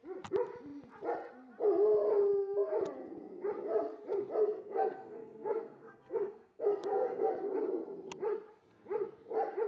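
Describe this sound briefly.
Several Kangal shepherd dogs barking and howling over one another without a break, in an aggressive reaction to a drone overhead.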